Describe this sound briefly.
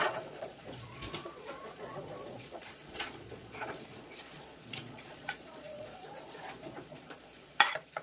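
Chickens clucking.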